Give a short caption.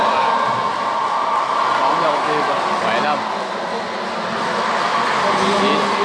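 Indoor volleyball match in an echoing sports hall.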